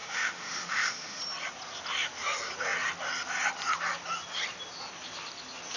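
Dogs giving short, irregular barks and whines, over a steady low hum.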